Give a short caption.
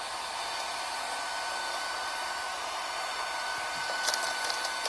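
Heat gun running steadily, a fan whine with two steady tones over a rushing hiss, used to heat vinyl wrap film into a fuel-door recess.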